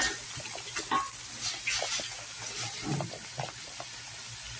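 Wooden spatula stirring and scraping onion and spice masala frying in oil in a large aluminium pot, with a faint sizzle and irregular knocks of the spatula against the pot: the spices being fried (bhuna) in the masala.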